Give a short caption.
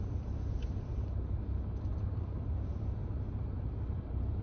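Car's engine and road rumble heard from inside the cabin while creeping in stop-and-go traffic.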